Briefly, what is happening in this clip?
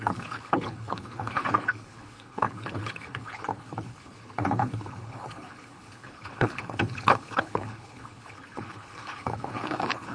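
Water splashing and sloshing around a carbon kayak being paddled in waves: irregular surges of rushing water, with sharp slaps and splashes of paddle and chop against the hull.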